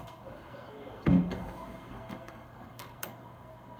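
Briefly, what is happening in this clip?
Typing on a Toshiba Satellite L30 laptop keyboard.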